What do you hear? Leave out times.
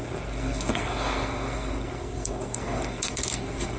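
Small plastic model-kit parts and sprue being handled on a cutting mat: a few light clicks and taps.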